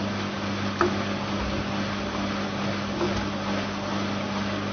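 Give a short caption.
Two front-loading washing machines, a Siemens Siwamat IQ 716 and a Bosch Aquasensor WFP3231, running side by side.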